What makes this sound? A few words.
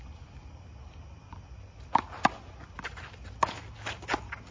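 handball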